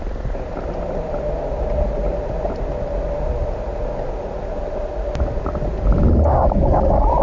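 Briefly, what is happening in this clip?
Muffled low rumble of water heard through a camera held underwater.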